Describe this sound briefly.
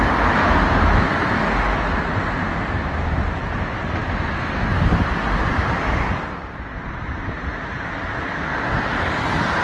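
Road traffic passing on a busy road.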